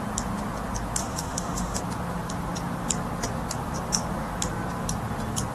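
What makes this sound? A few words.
clicking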